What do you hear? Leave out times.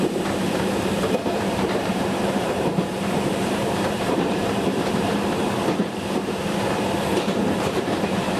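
Fukui Railway Series 880 electric railcar running, heard from the driver's cab.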